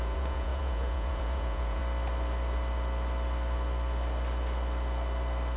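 Steady low electrical mains hum with faint hiss; no other sound.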